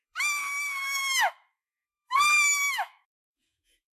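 A woman screaming twice: a long, shrill scream of just over a second, then a shorter one about a second later, each dropping in pitch as it breaks off.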